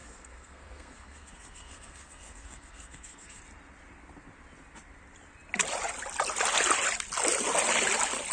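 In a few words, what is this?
water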